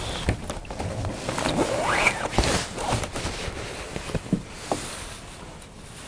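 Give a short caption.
Thin cord rasping and rubbing as it is pulled tight and knotted around a wooden shed beam.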